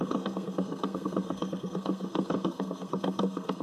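A small electric motor and magnet wheel spinning steadily, with a constant hum and a rapid, even ticking of about eight ticks a second. The supply terminal has been unhooked, and the builder takes the still-running motor for one that is generating charge.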